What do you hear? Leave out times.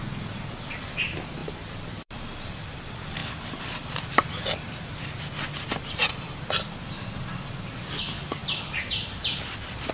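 Food-preparation handling noises: scattered light clicks and knocks over a steady low hum, with a few faint, short high chirps.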